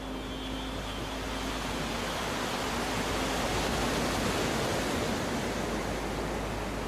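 Steady rushing of wind and churning wake at the stern of a moving boat, swelling a little towards the middle, with a faint steady hum underneath.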